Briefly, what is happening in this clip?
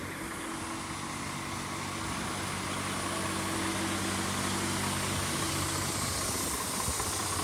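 Heavy truck engine idling steadily.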